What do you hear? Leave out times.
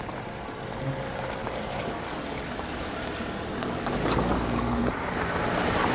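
Mercedes-Benz GLC SUV driving past on a dirt and gravel track.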